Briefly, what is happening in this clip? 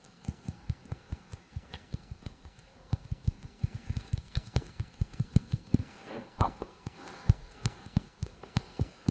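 ASMR hand sounds: fingers fluttering, tapping and rubbing right against a microphone.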